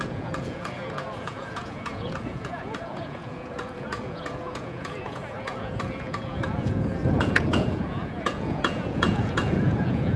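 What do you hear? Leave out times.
Indistinct voices around an outdoor soccer pitch during a stoppage in play.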